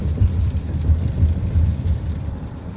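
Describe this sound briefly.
Low, uneven rumble of a car driving on a wet highway in a rainstorm, heard from inside the car.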